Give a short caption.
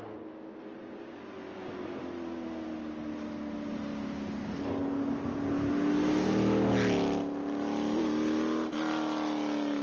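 Chevrolet 5.3-litre V8 of a 1965 Attila Mk7 race car accelerating hard uphill toward and past the listener.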